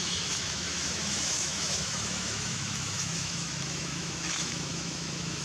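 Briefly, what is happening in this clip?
Steady hum of vehicle engines and traffic.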